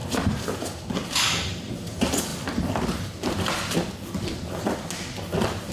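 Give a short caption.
Scattered thuds and slaps of gloved punches and kicks and bare feet on the cage mat during an MMA bout, with indistinct voices in between.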